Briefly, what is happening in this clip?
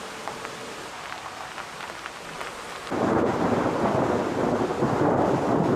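Steady rain hiss.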